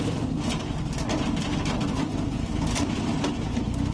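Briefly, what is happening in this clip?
Bobcat skid steer engine running under load while its front-mounted bush hog, driven by the skid steer's hydraulics, cuts through brush, with frequent cracks and snaps of stems and branches.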